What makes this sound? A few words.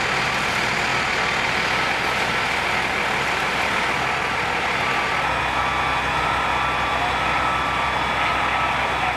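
fire truck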